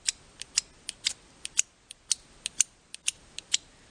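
Ferro rod (fire steel) scraped again and again with the spine of a stock Mora knife: a run of quick, short scrapes, about four a second. The factory spine is not sharp-edged enough to bite, so the strokes throw hardly a spark.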